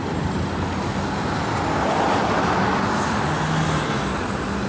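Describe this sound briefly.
Street traffic.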